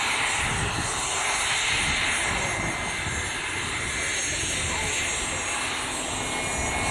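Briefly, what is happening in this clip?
Embraer Legacy 500 business jet taxiing past at close range, its twin turbofan engines running with a steady high-pitched whine.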